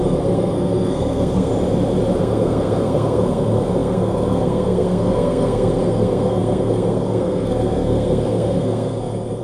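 A loud, steady low rumble with a droning hum, like an engine or a jet, that fades out near the end.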